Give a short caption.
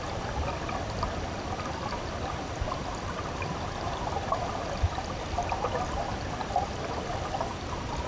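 Stream current flowing over boulders, heard through a submerged camera: a steady, dull burbling rush with scattered low knocks.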